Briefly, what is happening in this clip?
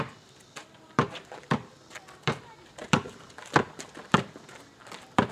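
Basketball dribbled on an asphalt driveway.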